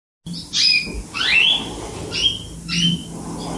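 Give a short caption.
Caged canaries chirping.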